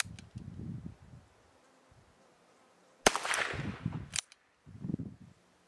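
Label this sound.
revolver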